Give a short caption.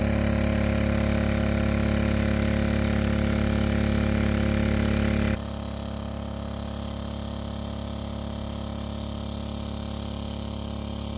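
Small engine-driven water pump running steadily, pumping water out of a pond through its suction hose.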